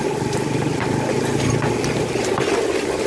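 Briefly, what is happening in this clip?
Road noise heard from a moving bicycle: a steady rush of wind and tyres.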